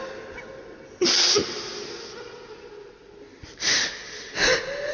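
A Quran reciter draws three quick breaths between recited phrases, about a second in and twice near the end, while the echo of his voice fades away at the start.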